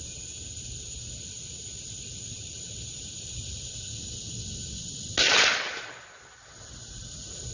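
A single shot from a Howa M1100 .22 LR bolt-action rifle firing a CCI Mini-Mag 40-grain round-nose cartridge, about five seconds in, over a steady high drone of insects.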